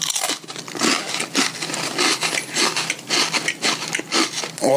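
Close-up biting and chewing of a thin, crisp Oreo Thins Tiramisu sandwich cookie, with irregular sharp crunches a few times a second. A man starts talking near the end.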